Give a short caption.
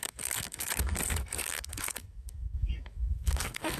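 Thin clear plastic wrappers crinkling and tearing as small toys are unwrapped by hand, in irregular bursts with brief pauses.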